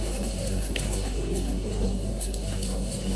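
A few faint clicks of a metal fork against a ceramic plate as it cuts a piece of fried fish, over a steady low hum.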